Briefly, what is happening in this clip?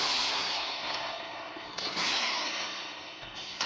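Racquetball rally: a run of loud, sharp ball strikes off racquets and court walls, each ringing on and fading slowly in the enclosed court.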